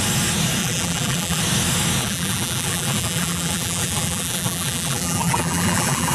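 Hot-air rework station blowing a steady hiss onto a graphics card's power inductor, reflowing its solder joints to re-seat it while the flux bubbles. A low steady hum runs underneath.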